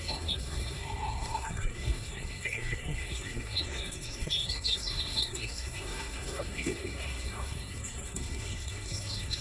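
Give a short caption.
Several birds chirping and calling in short scattered notes, over a steady high-pitched hum and a low rumble of wind on the microphone.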